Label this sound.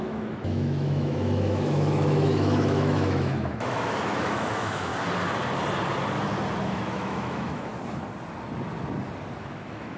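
traffic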